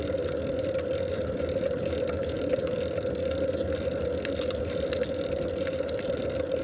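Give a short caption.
Steady engine and road drone of a moving vehicle: an even hum that does not change.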